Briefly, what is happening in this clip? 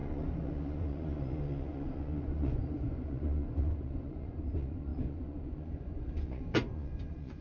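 Tram running along its rails, heard from the driver's cab.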